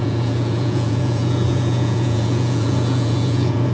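Gillette Fusion5 Power razor's battery-driven vibration motor humming steadily while its five blades scrape through lathered stubble. A hiss comes in near the end.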